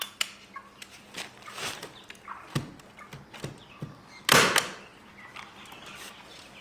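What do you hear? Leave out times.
Chicken wire being unrolled and fastened over a wooden pen: light rattling and clinking of the wire mesh.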